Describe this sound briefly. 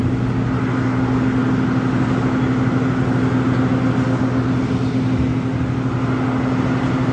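A heavy engine running steadily at one constant speed, a continuous low hum with no change in pitch.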